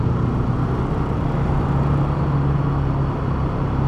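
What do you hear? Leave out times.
Motorcycle engine running under way in traffic.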